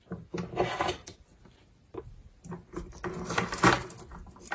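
Knocks and scraping as a soldering iron handpiece is pulled out of its stand on a soldering station, in a few short bursts, the loudest about four seconds in.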